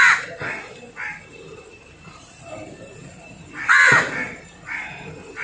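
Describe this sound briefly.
Crows cawing.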